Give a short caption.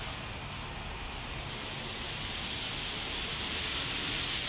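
Belanger Saber SL2 automatic car wash.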